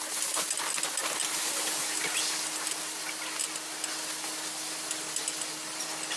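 Water in a portable ice bath tub sloshing and trickling as the bather shifts, with scattered small clicks and crackles, densest about half a second in.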